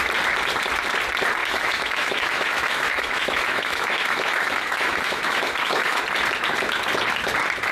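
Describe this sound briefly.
Audience applauding.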